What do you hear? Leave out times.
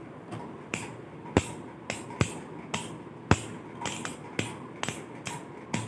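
Two Beyblade Burst spinning tops colliding in a plastic stadium.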